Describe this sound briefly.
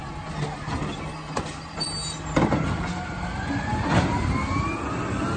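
Automated side-loader garbage truck running as its robotic arm lifts and tips a wheeled trash cart, with a couple of sharp knocks from the can and a rising whine.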